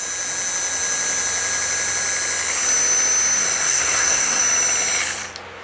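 Small electric motor of a rechargeable handheld egg beater (whisk) running in the air with a steady whine. It gets a little louder about halfway through and stops shortly before the end.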